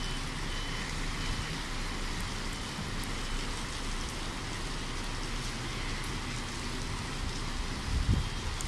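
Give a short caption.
Steady rain of a heavy downpour.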